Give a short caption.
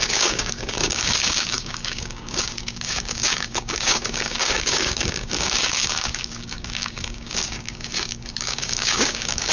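Foil wrappers of 2015-16 Panini Prizm basketball card packs crinkling and tearing as the packs are ripped open and the cards pulled out, in repeated irregular bursts.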